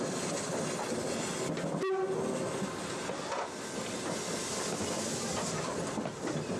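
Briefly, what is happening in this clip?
A train rolling along the track, its wheels clattering and clicking over the rails.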